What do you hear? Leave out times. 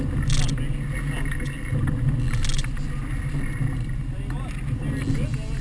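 Twin Suzuki outboard motors running slowly, a steady low rumble under water and hull noise.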